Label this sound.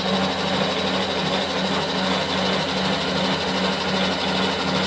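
milling machine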